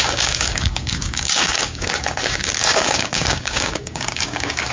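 Plastic-foil trading-card pack wrapper being torn open and crinkled by hand, a run of crackles with louder rips about one and a half seconds in and about three seconds in.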